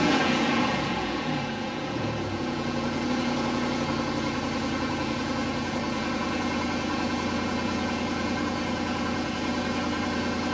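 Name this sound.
truck engine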